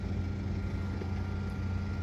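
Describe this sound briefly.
An engine idling steadily: a constant low hum with several fixed tones above it.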